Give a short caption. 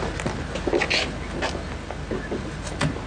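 A door handle clicking and the door creaking, with soft steps and rustling. The small knocks and clicks are faint and irregular.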